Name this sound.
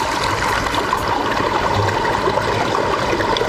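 stream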